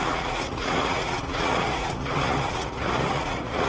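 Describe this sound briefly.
Rotating cloth brushes of an automatic car wash scrubbing over the car, heard from inside the cabin.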